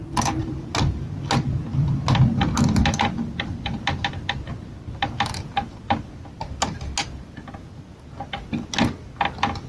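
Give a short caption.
Scattered light clicks and taps of a small screwdriver working the screws of a laptop's CPU heatsink, with small metal parts being handled. The clicks come at irregular intervals.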